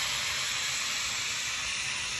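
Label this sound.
train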